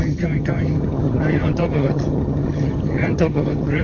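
Wind buffeting the microphone with a constant low rumble, broken by short unclear voice exclamations.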